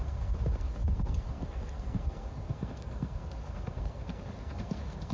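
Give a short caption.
Hoofbeats of a horse cantering on a sand arena.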